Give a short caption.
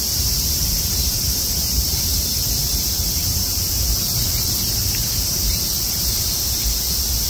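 Night insects chirring steadily outdoors, a continuous high-pitched drone, over a low background rumble.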